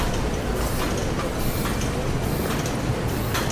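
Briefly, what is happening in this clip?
Dense factory machinery noise.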